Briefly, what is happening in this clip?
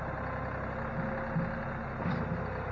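Diesel utility tractor with a front-end loader running as it backs up, dragging and levelling loose clay with the bucket.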